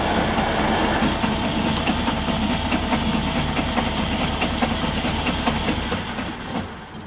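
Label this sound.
lathe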